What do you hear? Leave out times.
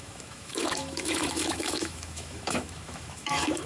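Liquid being poured and splashing in four short bursts.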